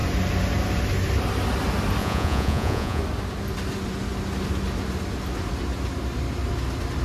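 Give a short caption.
A vehicle's engine running under load with steady road noise, heard from inside the vehicle as it climbs a winding hill road.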